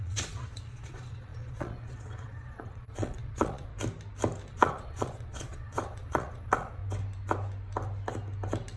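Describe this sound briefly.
Cleaver chopping on a wooden cutting board: a few scattered knocks.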